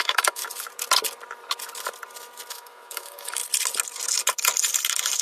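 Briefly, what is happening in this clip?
Cardboard shipping boxes and plastic-wrapped items being handled while packing orders: irregular rustling, crinkling and light knocks.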